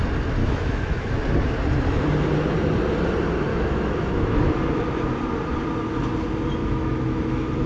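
Tractor engine running steadily under load as a forage wagon unloads chopped corn silage, with a steady hum coming in near the end.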